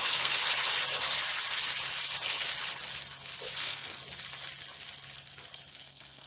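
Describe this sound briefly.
Uthappam batter sizzling as it is poured and spread on a hot iron tawa.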